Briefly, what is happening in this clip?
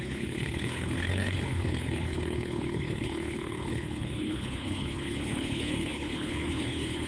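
Off-road vehicle's engine running as it drives over rough trail.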